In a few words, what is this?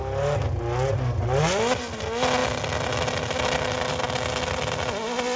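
car engine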